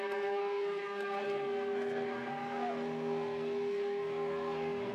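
Electric guitar ringing out in amplifier feedback: a loud, steady drone of held tones, with a couple of short wavering bends in pitch about a second and two and a half seconds in.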